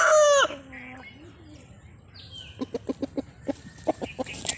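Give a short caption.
Roosters crowing.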